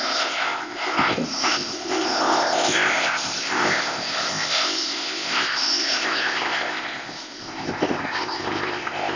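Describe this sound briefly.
Electric RC helicopter with a brushless motor and 713 mm main rotor blades in aerobatic flight: a steady rotor whine and blade chop whose pitch keeps rising and falling as the blades load up and the helicopter swings past.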